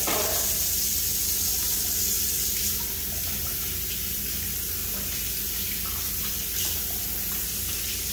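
Water running steadily from a restroom sink faucet.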